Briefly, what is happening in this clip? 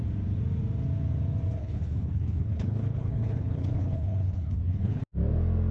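Side-by-side UTV engine running and revving under load as the machine climbs a muddy trail.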